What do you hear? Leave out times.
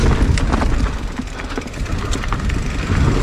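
Mountain bike riding down a dirt trail: a steady, noisy rumble of tyres on dirt and air rushing past, with scattered short knocks and rattles as the bike goes over bumps.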